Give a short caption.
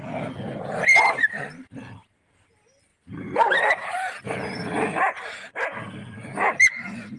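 Several village dogs growling and barking as they scuffle.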